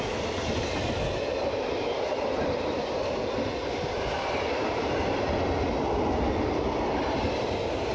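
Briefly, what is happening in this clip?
A train running close by on the line, its wheels clicking and rumbling over the rails.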